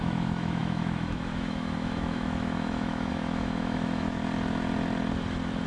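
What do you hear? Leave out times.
Motorcycle engine running at highway cruising speed, its note stepping down and up a few times as the speed changes, over steady wind and road noise at a helmet-mounted camera.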